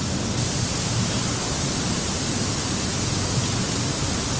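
Steady, even rushing noise that does not change: outdoor background hiss.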